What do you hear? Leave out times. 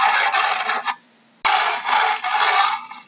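Leopard giving its sawing call.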